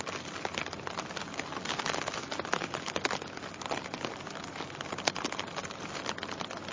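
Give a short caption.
Steady rain, heard as a dense patter of many small drop hits.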